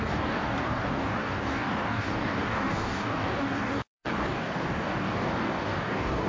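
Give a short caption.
Steady hum of road traffic with a few short hisses of an aerosol spray-paint can.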